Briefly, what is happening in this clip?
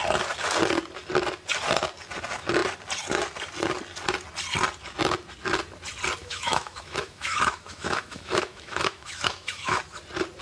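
Crushed ice being bitten and chewed.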